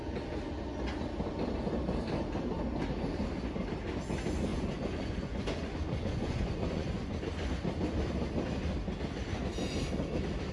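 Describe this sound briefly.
JR Freight container train hauled by an EF210 electric locomotive rolling past, its wagon wheels clattering rhythmically over the rail joints.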